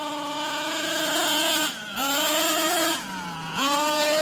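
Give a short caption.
Radio-controlled toy car's motor whining, its pitch rising and falling in short throttle spells that cut off suddenly, ending in a long rising whine.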